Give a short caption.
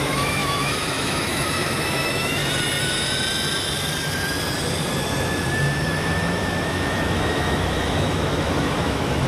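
Electric drive of a radio-controlled Mercedes-Benz SK tipper truck model whining as it drives, the whine slowly rising in pitch, over a steady low hum.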